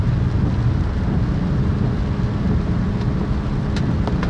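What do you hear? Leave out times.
Steady low rumble of a car's tyres on a wet road and its engine, heard from inside the cabin.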